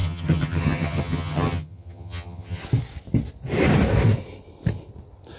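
A heavy plywood sheet being set down and shifted on a workbench: a sharp knock at the start, then scattered knocks and rubbing as the board is handled.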